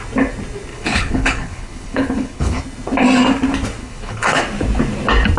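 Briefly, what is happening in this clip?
Scattered metallic clinks and clanks, a dozen or so separate knocks, some ringing briefly, as work goes on at an engine on an engine stand.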